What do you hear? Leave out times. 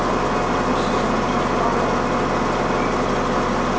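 Steady engine hum and cabin noise inside a city bus, with a few faint clicks.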